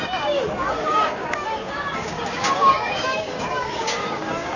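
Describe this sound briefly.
Sideline chatter from a youth football team: many overlapping voices of players and coaches talking and calling out at once, with no single clear speaker.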